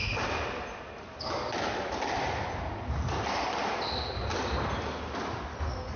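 Squash rally: the ball cracks off rackets and the front and side walls about once a second. Shoes squeak briefly on the wooden court floor, and footsteps thud as the players move.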